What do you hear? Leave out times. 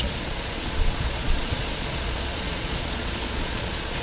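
Meat sizzling on a hot grill plate, a steady frying hiss, with a few dull knocks of chopsticks and bowl.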